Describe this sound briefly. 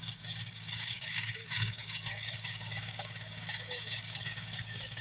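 Diesel engine of a BTR-ZD tracked armoured carrier idling steadily, with an irregular hiss and crackle over it.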